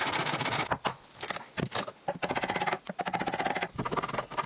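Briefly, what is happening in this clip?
Carpentry on wooden boards: many sharp knocks, like hammer blows on timber, broken by several longer rasping stretches, like a hand plane taking shavings off a board.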